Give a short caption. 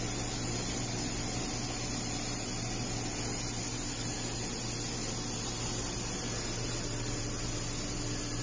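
SMF600 PVC pulverizer running steadily: a constant loud machine whir with a low hum under a high hiss.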